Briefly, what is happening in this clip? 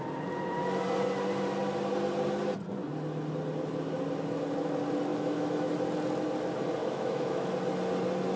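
Cabin sound of a stock Renault Mégane RS250's turbocharged 2.0-litre four-cylinder driven hard on track.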